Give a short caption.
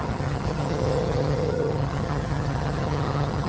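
Steady roadside traffic noise from cars, buses and motorcycles passing on a busy multi-lane city road, heaviest in the low rumble.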